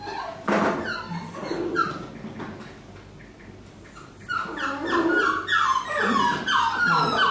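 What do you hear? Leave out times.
Dog whining.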